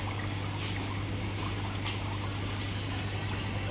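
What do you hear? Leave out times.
Live seafood tank's pump and aeration running: a steady low hum over an even water hiss.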